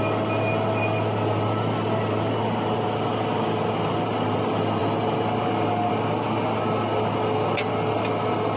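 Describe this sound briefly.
A vehicle engine running steadily, a low drone.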